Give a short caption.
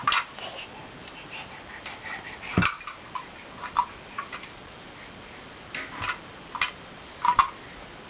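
Small hard-plastic toy cars being handled by babies.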